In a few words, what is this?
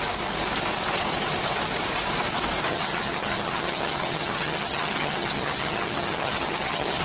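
rain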